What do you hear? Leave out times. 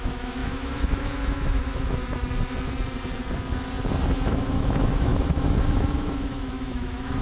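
Multicopter's electric motors and propellers humming steadily.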